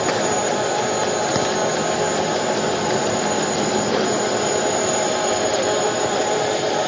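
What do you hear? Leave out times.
Tevo Black Widow 3D printer running while it prints the first layer: a steady whir from its cooling fans with a constant high whine from the stepper motors driving the hotend.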